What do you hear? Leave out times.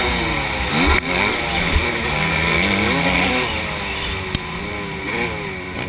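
Motocross bike engine heard from on board, its pitch rising and falling repeatedly as it revs up and shifts through the gears, over a steady rush of wind. A couple of sharp knocks stand out along the way.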